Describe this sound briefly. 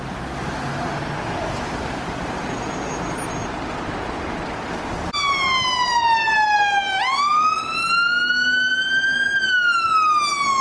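Scania fire engine's diesel engine running and revving as it pulls away.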